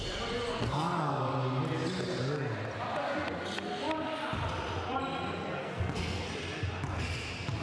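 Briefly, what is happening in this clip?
Basketball game in a gym hall: a ball bouncing on the hardwood floor, along with indistinct players' voices and calls, all echoing in the hall.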